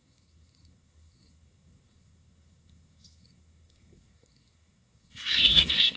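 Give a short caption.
Kingfisher nestlings begging for food.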